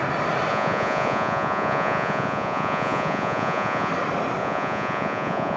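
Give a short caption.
Turbofan engines of a China Eastern Airbus A321 airliner running as it rolls along the runway.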